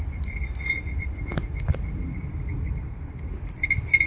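Small metal clinks and jingles from a searching dog's collar and leash hardware, a few single clicks then a quick cluster near the end. Underneath, a faint steady high pulsing call goes on throughout.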